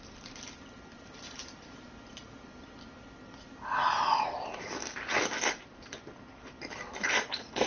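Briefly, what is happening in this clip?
Chewing and biting mouthfuls of a braised short-rib and aged-kimchi meal.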